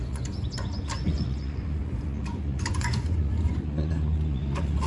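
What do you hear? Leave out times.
Scattered small metal clicks and taps of needle-nose pliers working on a Honda GX200 carburetor's throttle linkage, over a steady low rumble with a few faint bird chirps.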